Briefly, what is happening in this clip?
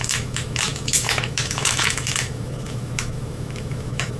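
Crinkly wrapper of a chocolate-covered mazapán candy being handled, torn open and peeled back by hand.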